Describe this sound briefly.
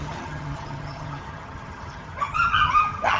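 Short, high yelping calls from an animal, in two quick runs.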